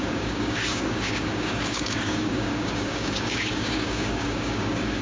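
Pages of a paperback comic book turned by hand: several short papery rustles over a steady low hum.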